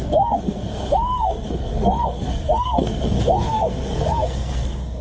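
Water splashing in a shallow stream as something moves through it, over a series of about six short cries that each rise and then fall in pitch, roughly one every two-thirds of a second.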